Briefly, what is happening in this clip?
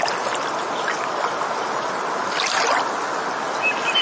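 Beach ambience: a steady wash of water at the shoreline.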